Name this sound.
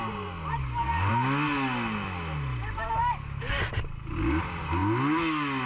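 motorcycle engine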